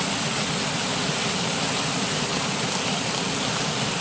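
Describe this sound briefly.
Model railway freight wagons rolling past on the track, a steady rushing noise of wheels on rail with no break.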